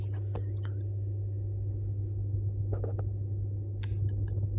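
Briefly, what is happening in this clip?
A steady low hum with a few faint, short clicks and taps of handling among the boiler pipework.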